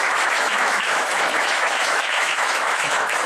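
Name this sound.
audience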